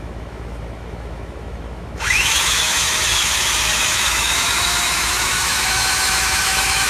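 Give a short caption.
Electric power saw cutting into a tree trunk.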